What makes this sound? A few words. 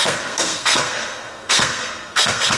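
airsoft rifle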